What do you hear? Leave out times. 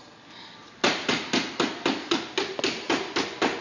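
A quiet stretch.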